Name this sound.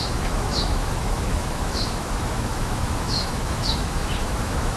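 bird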